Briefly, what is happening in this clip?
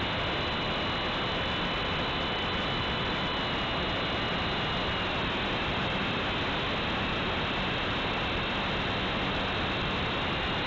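Electric Blade 400 RC helicopter in flight, heard from its onboard camera.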